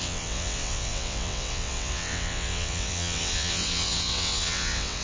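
Steady hissing outdoor background noise with a low rumble underneath, growing a little brighter a few seconds in: garden ambience with no distinct sound event.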